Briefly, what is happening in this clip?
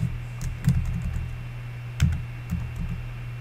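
Computer keyboard typing in short bursts of keystrokes with pauses between, over a faint steady low hum.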